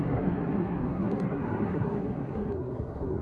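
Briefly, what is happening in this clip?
C-130 Hercules turboprop transport passing low overhead, its four propeller engines droning with a strong low hum.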